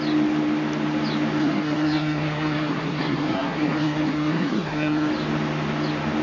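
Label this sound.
machine hum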